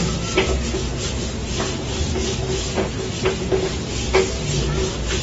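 A felt whiteboard duster wiping a whiteboard clean in quick, repeated strokes, with a faint hiss on each stroke.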